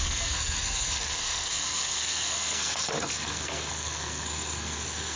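Steady hiss of a gas torch heating steel pipe for bending, over a low steady engine hum, with a single sharp knock about two and a half seconds in.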